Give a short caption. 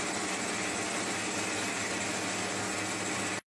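CNC lathe turning a long metal bar: a loud, steady machine hum with a constant hiss of cutting.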